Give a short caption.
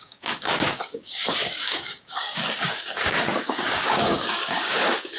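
Plastic bubble wrap crinkling and rustling in irregular bursts as it is pulled off and handled around a cardboard box.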